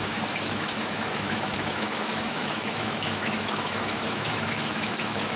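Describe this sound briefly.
Potato tikkis (grated-potato cutlets) frying in hot oil in a pan: a steady sizzle with many small crackles and pops.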